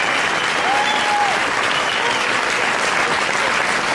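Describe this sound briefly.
Large crowd applauding steadily, with scattered shouts and cheers rising here and there above the dense clapping.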